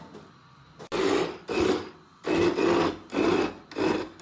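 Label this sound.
immersion blender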